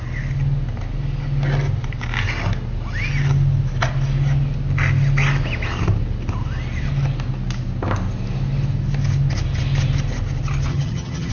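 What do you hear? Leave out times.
Small handling sounds of an iPhone 5 being taken apart by hand.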